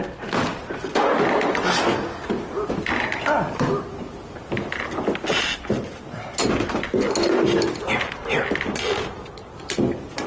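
Scattered soft knocks, clicks and rustles, uneven and without a rhythm, with a few short, faint voice sounds. The loudest knock comes about two-thirds of the way through.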